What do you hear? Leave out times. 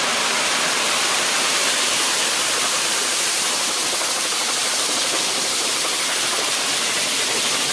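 Steady rushing noise in the cab of a steam locomotive running at speed: wind and running noise with no distinct exhaust beat.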